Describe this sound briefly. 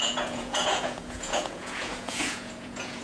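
Dishes and cups clinking against each other a few times.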